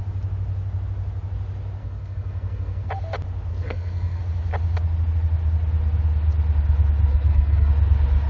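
Low rumble of an approaching freight train led by an EMD SD70M-2 diesel locomotive, growing louder through the second half. A few short high chirps come about halfway through.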